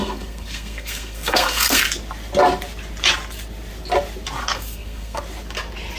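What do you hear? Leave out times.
A string of separate light knocks and taps, about ten in all: a kitchen knife striking a wooden cutting board as green onions are cut into chunks, and the chunks being dropped into a plastic blender jar.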